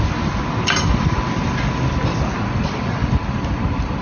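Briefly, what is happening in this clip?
Steady low rumble of restaurant kitchen background noise.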